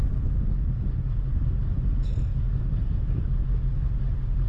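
A fishing charter boat's engine running with a steady, loud low rumble. About two seconds in there is a brief high chirp.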